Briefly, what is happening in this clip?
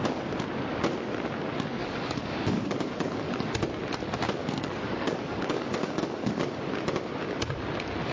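Aerial fireworks display.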